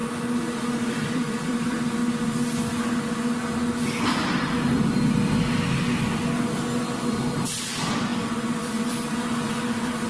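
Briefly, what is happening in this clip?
Fish-processing factory machinery running with a steady hum under constant noise.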